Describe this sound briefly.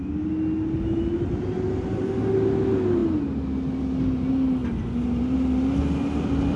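Mack LR automated side-loader garbage truck running on natural gas.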